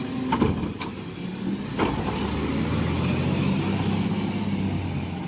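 Side-loading garbage truck: a few knocks and clatters from its lifting arm setting the emptied wheelie bin down and folding in during the first two seconds, then the truck's diesel engine pulling away, running steadily and growing louder.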